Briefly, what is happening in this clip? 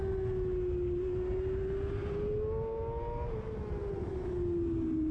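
Kawasaki ZX6R inline-four racing engine held at high revs at full race pace, its pitch sinking and climbing again as the bike slows for corners and drives out of them, over heavy wind rush.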